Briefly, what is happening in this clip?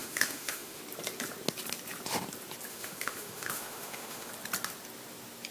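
Miniature pinscher puppy chewing and biting a rubber Kong toy.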